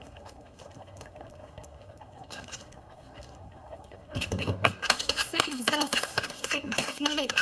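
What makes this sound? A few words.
cooking pot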